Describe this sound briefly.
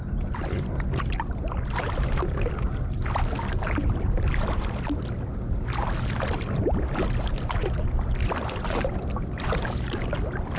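Kayak paddling: a double-bladed paddle dipping into the water on alternate sides, making a steady run of splashes and drips.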